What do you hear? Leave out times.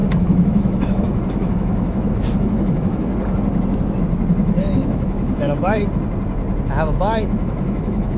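A small outboard motor on an inflatable skiff running with a steady low hum over wind and water noise.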